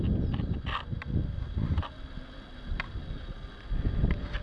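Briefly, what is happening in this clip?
Wind buffeting an outdoor camera microphone in uneven gusts, with many scattered sharp clicks and faint steady high tones underneath; the electric bike itself is quiet.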